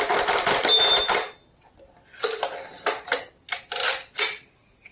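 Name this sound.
typewriter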